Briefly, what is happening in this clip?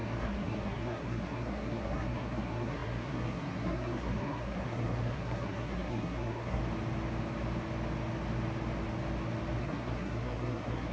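Steady mechanical hum and hiss with a low drone, unchanging, with no distinct events.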